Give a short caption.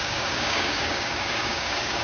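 Chicken and vegetables sizzling in sauce in a frying pan while a wooden spatula stirs and scrapes through them, with a few sharper knocks of the spatula against the pan.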